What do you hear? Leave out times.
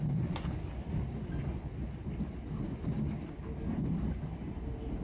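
Long Island Rail Road commuter train running along the track, heard from inside the car: a steady low rumble of wheels on rail, with a few louder knocks now and then.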